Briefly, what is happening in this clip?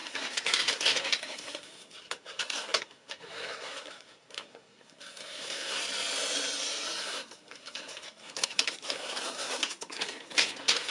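A kitchen knife's steel edge being stroked along a 400-grit diamond sharpening stone: repeated rasping scrapes with small clicks.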